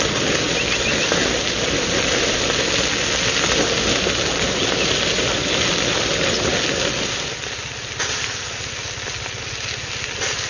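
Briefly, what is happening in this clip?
Fish sizzling on clay plates over a wood fire.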